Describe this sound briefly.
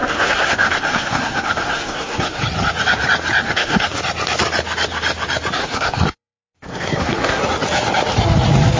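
A dog panting rapidly and steadily close to the microphone while trotting along on a walk.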